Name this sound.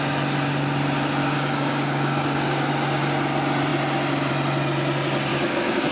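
tractor engine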